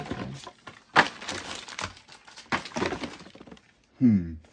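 Plastic bags and packaging crinkling and rustling in bursts as a hand rummages through a cardboard box of bagged phone accessories. A short falling voice sound near the end.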